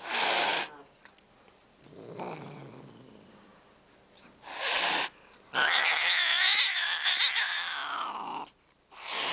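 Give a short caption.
A white Scottish Fold cat hissing and growling. Three short, sharp hisses alternate with long, wavering growl-yowls.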